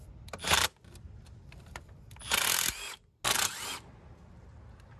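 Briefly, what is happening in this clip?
Milwaukee 12-volt cordless power tool running in several short bursts, backing out the bolts of the intake manifold runner control solenoid bracket.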